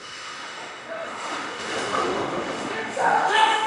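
Indistinct talking in a large, echoing hall, growing clearer near the end.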